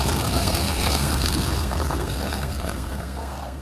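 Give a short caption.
A slowly rolling car tyre crushing a blue squishy ball on concrete.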